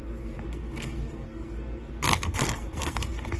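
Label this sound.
plastic packaging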